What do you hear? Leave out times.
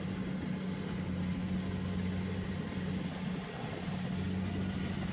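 Rice combine harvester running as it cuts through the crop.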